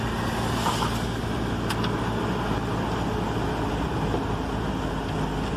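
Car engine and tyre noise heard from inside the cabin while driving, a steady low drone at an even pace.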